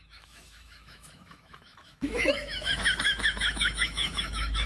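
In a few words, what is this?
laughter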